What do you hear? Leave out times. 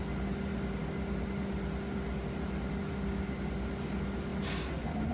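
Inside a 2019 Nova Bus LFS city bus.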